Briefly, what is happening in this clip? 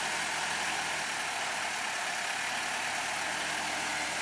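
Motor vehicle engine running steadily at low speed.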